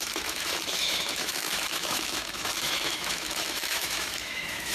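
Plastic packaging crinkling and rustling as a garment is handled and pulled from its bag, with two louder rustles a couple of seconds apart.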